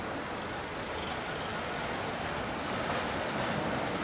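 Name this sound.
boat engine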